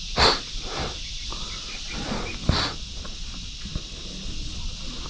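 Insects chirring steadily, with footsteps scuffing and scraping on soft, loose soil during a steep descent; the loudest scrapes come about half a second and about two and a half seconds in.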